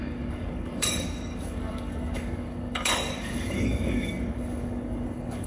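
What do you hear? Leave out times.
Steel hydraulic cylinder parts clinking against a lathe's chuck jaws as they are handled.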